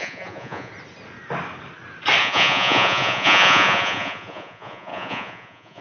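Grey langurs moving over a corrugated tin roof: rattling thumps on the metal sheets, coming in several bursts, the longest and loudest from about two to four seconds in.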